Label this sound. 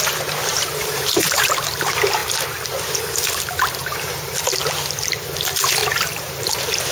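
kayak paddle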